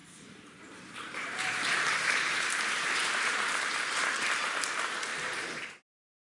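Audience clapping, swelling into full applause about half a second in and cutting off abruptly near the end, followed by a brief dead silence.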